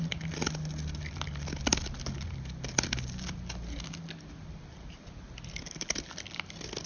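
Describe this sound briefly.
Blade shaving thin curls off a bar of dry soap: irregular crisp crackles and scrapes as each slice breaks away.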